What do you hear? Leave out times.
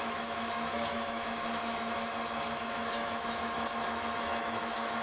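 Radio-controlled model tug boat's motors running steadily in a bathtub of water: a continuous mechanical whine of several steady tones over a churning hiss.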